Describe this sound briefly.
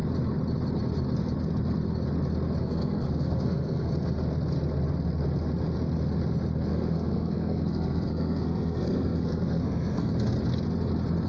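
A vehicle's engine running steadily as it drives along a dirt road, heard from inside the cabin, with steady road and tyre noise underneath.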